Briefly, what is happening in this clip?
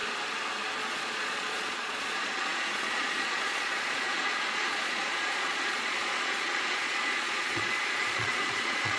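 Countertop blender running steadily, puréeing cooked spinach, hard-boiled egg, brown rice and chicken broth, its motor whine holding one pitch.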